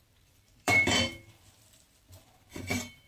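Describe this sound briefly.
A kitchen knife knocking and scraping on a plastic chopping board while a whole raw chicken is handled and cut up, with soft rustling of the wet skin between. There are scattered clatters at irregular intervals.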